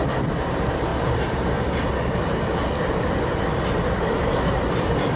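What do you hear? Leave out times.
Freight train cars rolling past on the rails: a steady, loud rumble and rattle of wheels on track.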